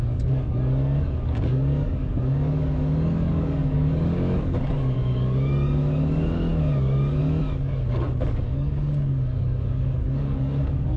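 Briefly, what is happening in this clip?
Mitsubishi Lancer Evolution's turbocharged four-cylinder engine heard from inside the car, revving up through the gears several times and dropping back between shifts as it drives on a snowy road.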